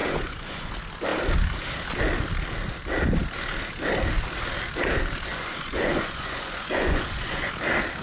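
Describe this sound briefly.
Mountain bike rattling and knocking over rough trail at race pace, with irregular thumps from the wheels hitting bumps and a constant rush of wind on the mounted camera's microphone.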